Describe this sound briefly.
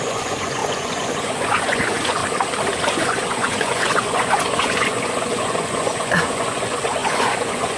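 Mountain stream trickling over rocks, steady throughout.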